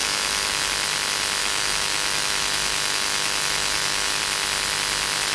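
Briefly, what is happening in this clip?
Steady hiss with a constant electrical hum made of many steady tones, no speech audible: the noise floor of an old video recording whose speech track is missing.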